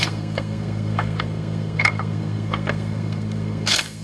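Cordless impact driver driving exhaust manifold bolts into a Cummins ISX cylinder head: a steady motor hum with a few sharp metallic clicks, and two louder knocks near the end.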